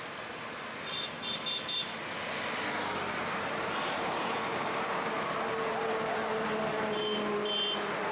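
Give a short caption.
Road traffic passing on a wet expressway: cars and trucks go by with a steady hiss of tyres on the wet surface and the hum of their engines.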